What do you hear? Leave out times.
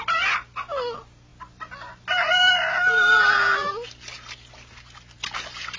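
Rooster clucking in a run of short calls.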